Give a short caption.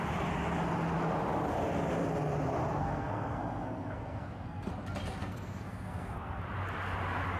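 Excavator's diesel engine running steadily while it demolishes a building.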